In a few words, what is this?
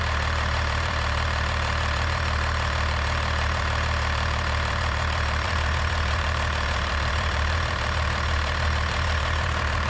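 diesel engine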